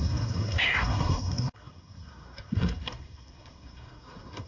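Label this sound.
cat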